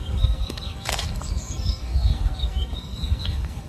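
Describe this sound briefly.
Birds chirping, many short high twittering calls, over a low rumbling background.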